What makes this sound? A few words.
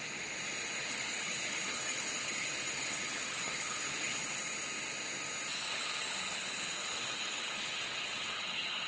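helicopter turbine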